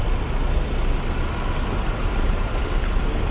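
Road traffic: a steady low rumble of cars passing along a city street.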